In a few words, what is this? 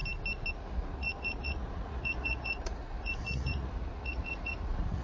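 speed alarm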